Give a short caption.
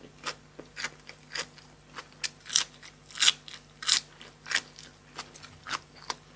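A person chewing crunchy food close to the microphone.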